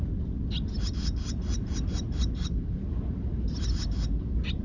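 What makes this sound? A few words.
swallow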